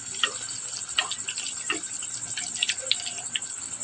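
A cricket trilling steadily in a rapid high pulse, with scattered crackles and pops of an eggplant cutlet frying in hot oil in a kadai.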